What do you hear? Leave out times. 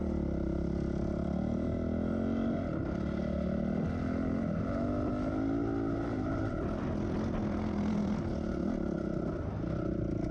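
Dirt bike engine running hard, its pitch rising and falling again and again as the throttle is worked and the gears change.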